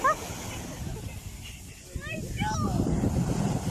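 Indistinct distant voices, with a few short calls near the start and again about halfway, over a low rumble of wind and surf that grows louder in the second half.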